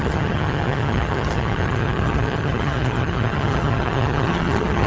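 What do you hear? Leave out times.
Plastic toy dump trucks pushed over dry dirt and rubble, their wheels crunching on grit, twigs and debris, with scattered sharp cracks and clicks over a steady low rumble.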